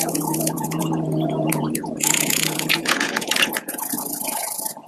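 Toothbrush scrubbing the plastic housing of a flip phone in a basin of soapy water: faint, irregular bristle scratching and wet splashing, with a louder bout of scrubbing about halfway through.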